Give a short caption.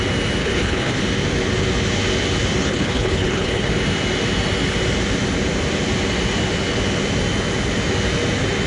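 Airbus A330-200F freighter's twin jet engines running while it taxis past, a steady rush with a steady high whine and a lower hum.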